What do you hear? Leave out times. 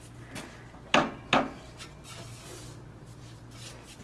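Metal tool clinks and knocks on a Ducati ST4 engine as it is turned over by hand to bring the vertical cylinder to top dead centre. There are three pairs of short, sharp clinks.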